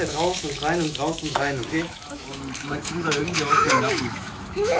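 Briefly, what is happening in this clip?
Water running from a garden hose and splattering onto a concrete roof as a man rinses his arms and head under it. People's voices come and go over it.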